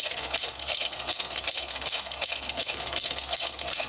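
Husqvarna Viking 2000 sewing machine running at half speed, sewing a cam-driven decorative stitch pattern through felt: a steady mechanical run with a regular click at each stitch, a little under three a second.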